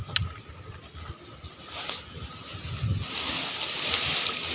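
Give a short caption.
Dry branches being broken and hacked for firewood with a bolo knife: a handful of sharp, separate cracks over low, irregular rumbling.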